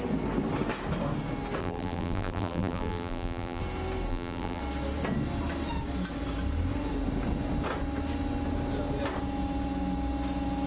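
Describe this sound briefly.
Stone-splitting machine running with a steady hum as its toothed upper blade lowers onto a stone block, with scattered knocks and clicks.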